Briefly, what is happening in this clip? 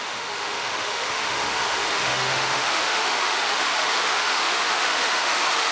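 MRT300-series diesel railcar pulling away from the platform.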